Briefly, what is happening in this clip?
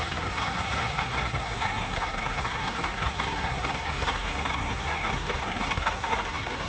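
Starter motor held on, making a sustained metallic whir and rattle as the ring gear spins while the engine does not turn over. The owner suspects the ring gear or the flywheel has come off.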